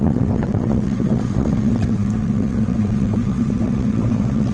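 A boat's engine running steadily, a constant low hum that holds the same speed throughout.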